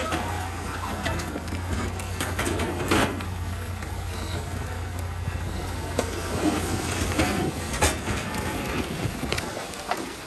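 Heavy diesel earthmoving machinery running steadily under load, with scattered clanks and knocks over the low engine drone. Near the end the drone drops away.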